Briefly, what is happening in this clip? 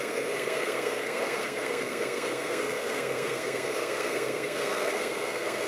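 Ford 351 Windsor small-block V8 crate engine running on a test stand.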